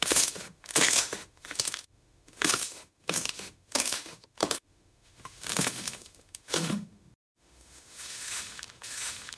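A thin plastic drink bottle being crushed and crumpled by hand: about ten loud crackling crunches, one every half second to a second. After a break near the end, a softer, steadier crunching of a hand pressing into slime packed with small beads.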